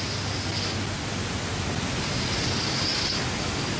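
Chalk drawn along a blackboard in two long strokes, a faint high scratching, the first in the opening second and the second from a little past two seconds in until it stops abruptly, over a steady hiss.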